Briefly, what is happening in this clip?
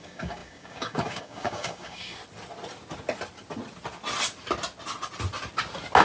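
Thin cardboard box being pulled open and its flaps unfolded by hand: irregular rustling and scraping of paperboard.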